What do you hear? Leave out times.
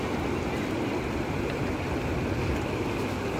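Shallow river water rushing steadily over rocks.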